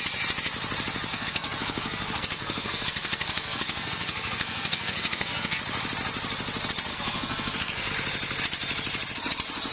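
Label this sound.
circular saw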